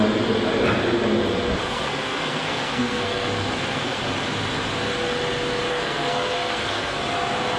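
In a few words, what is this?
power tool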